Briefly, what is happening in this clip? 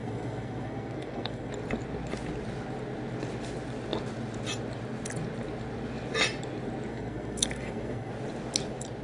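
Close-miked eating sounds: wet chewing and smacking while eating BBQ rib meat, macaroni and cheese and corn, with scattered sharp clicks over a steady low hum.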